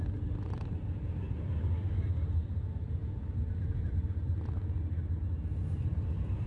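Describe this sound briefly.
Steady low road rumble of a vehicle travelling at highway speed, heard from inside the cabin: engine and tyre noise through the window glass.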